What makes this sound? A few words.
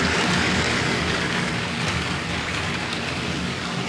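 toy train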